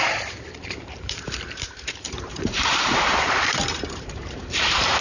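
Brushwood broom sweeping through wet mud and shallow water in a few long strokes, after a scatter of sharp clicks.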